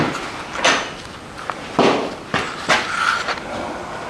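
A handful of sharp metal knocks and clunks, the loudest about two seconds in, as the steel track assembly and its parts are shifted and handled on the tractor's axle post.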